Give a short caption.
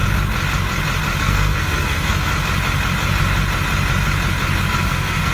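Ford 7.3L Power Stroke V8 turbo diesel idling, heard from inside the cab, with its injection control pressure swinging erratically.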